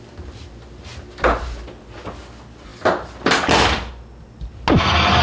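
Footsteps and a few knocks as a bedroom door is pushed shut, with the loudest knocks around three and a half seconds in. About four and a half seconds in, fast-forwarded audio cuts in suddenly: dense, sped-up, high-pitched chatter.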